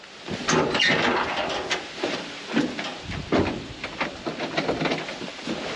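Knocks, thumps and creaks of someone climbing in through the door of an old Ford Model A pickup's cab, with two sharp clicks about half a second in.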